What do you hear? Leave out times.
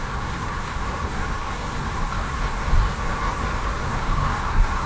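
Car driving slowly, its engine and tyre noise steady as heard from inside the cabin, with a few faint clicks.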